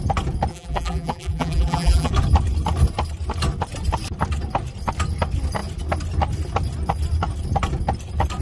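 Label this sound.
horse hooves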